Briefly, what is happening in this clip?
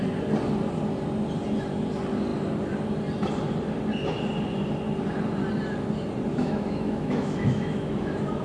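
Steady mechanical hum of an indoor tennis hall, with a handful of sharp tennis ball strikes off racquets.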